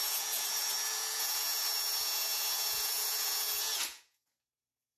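Electric drill spinning a wire wheel brush against an aluminum bar, scrubbing the oxide layer off before brazing: a loud, steady whine that stops about four seconds in.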